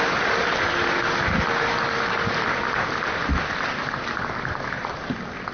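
Audience applause, faint and thinning out, with scattered individual claps that die away over the few seconds.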